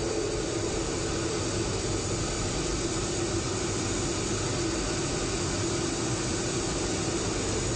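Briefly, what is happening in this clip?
F/A-18 Hornet jet engines and rushing air heard from inside the cockpit in flight: a steady loud roar with a thin high whine over it.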